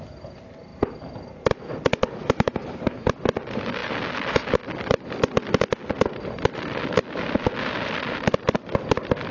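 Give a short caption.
Aerial fireworks shells bursting in a dense barrage.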